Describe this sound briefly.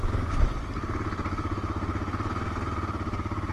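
Honda XR650L's single-cylinder four-stroke engine running steadily as the dirt bike rides a rough trail.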